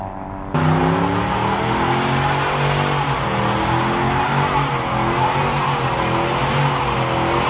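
Pickup truck doing a burnout: its engine is held at high revs with the pitch wavering up and down, over a steady hiss of spinning, squealing tyres. Before this, another car is heard accelerating away, cut off abruptly about half a second in.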